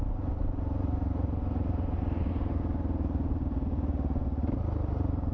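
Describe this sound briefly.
Motorcycle engine running steadily at low road speed, heard from the rider's own bike.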